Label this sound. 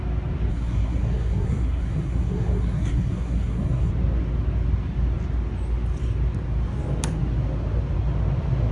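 clicks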